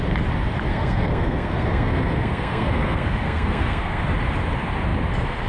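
Wind blowing hard across the microphone, a loud low rumble, with surf breaking against rocks underneath; it eases a little near the end.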